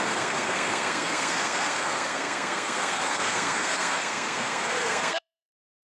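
Surf washing on the beach with wind on the microphone, a steady rushing hiss that cuts off abruptly near the end.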